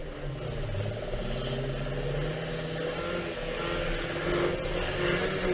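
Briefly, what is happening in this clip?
Banger race car's engine heard from inside the stripped-out cabin, revving up and down as it is driven hard around the track, with repeated knocks and clatter from the bare bodyshell.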